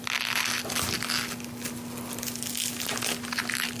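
A teaspoon scraping the hairy choke out of a halved globe artichoke: a run of short rasping scrapes, heaviest in the first second, with a few more around three seconds in.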